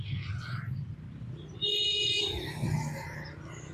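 Road traffic passing with a low, steady engine rumble; a vehicle horn sounds briefly about two seconds in.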